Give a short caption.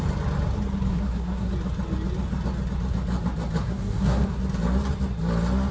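Engine of a VAZ-2101 Zhiguli, billed as a powerful swap, running loudly through its exhaust, with its revs rising and falling several times.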